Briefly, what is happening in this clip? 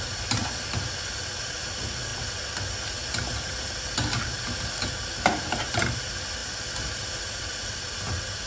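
Çubuk pişi dough sticks deep-frying in hot oil, a steady sizzle.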